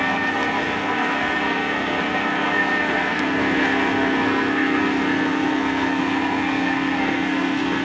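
Diesel engine of the Eastleigh rail breakdown crane running steadily under load, a constant low hum with a few steady tones above it; it grows louder a little under three and a half seconds in.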